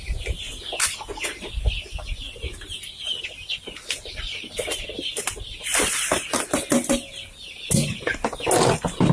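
Native village chickens clucking, with knocks and rustling from plastic bins and a scoop being handled; the louder knocking and rustling near the end is feed being scooped out of a bin.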